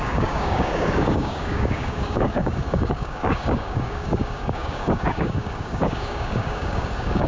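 Wind buffeting a camera's microphone while riding a road bike: a steady low rumble broken by irregular gusts.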